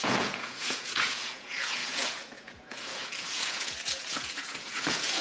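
Cardboard shoe box being opened and handled, with paper crinkling. A sharp knock comes about a quarter second in, followed by rustling and several soft thumps.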